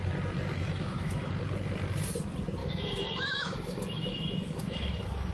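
A short animal call with a wavering pitch about three seconds in, over a steady low rumble.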